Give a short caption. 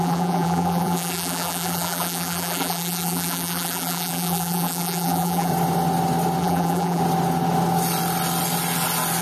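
Hammer-type chaff cutter, electric-motor driven, running with a steady hum while dry stalks are fed in and shredded. A harsh, hissing cutting noise comes and goes as each bundle goes through.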